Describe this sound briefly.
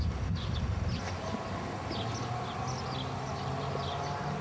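Garden ambience: small birds chirping in short, scattered high notes.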